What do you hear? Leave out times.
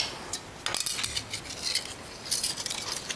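A cat scratching and pawing, its claws scraping and clicking against a wooden door and the tiled floor in irregular clusters of short, sharp scrapes.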